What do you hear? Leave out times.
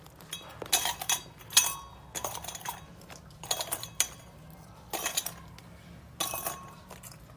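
Light metal clinks and taps of oil-filter parts being handled: end caps and filter cartridges knocking against the metal filter housings, irregular and faint, coming in quick clusters now and then.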